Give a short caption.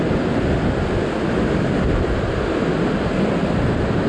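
Surf breaking and washing over a rock ledge, heard as a steady rushing noise mixed with wind on the microphone.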